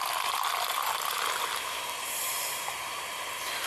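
Hot liquid poured from a stainless steel thermos flask into a cup, a faint trickle that tails off about halfway through.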